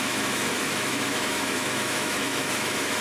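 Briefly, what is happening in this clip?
Cooling blower of an air-cooled argon-ion laser (ALC68) running steadily: a loud, even rush of air with a hum underneath that throbs slightly.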